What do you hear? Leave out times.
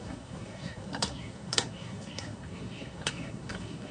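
A sheet of paper being folded and creased by hand: irregular crisp clicks and crackles as the folds are pressed.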